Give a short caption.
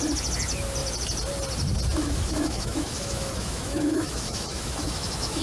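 Outdoor birdsong: short chirps and repeated rapid high trills from small birds, with soft low calls underneath.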